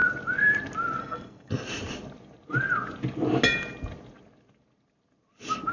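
A person whistling a tune in short gliding phrases, with a brief ringing clink of kitchenware about three and a half seconds in.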